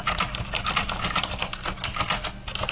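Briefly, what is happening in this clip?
Continuous typing on a Cherry MX Silent Keyboard (G80-3494) fitted with Cherry MX Silent Red switches: a steady run of soft keystrokes, the switches dampened against noise both when a key bottoms out and when it springs back.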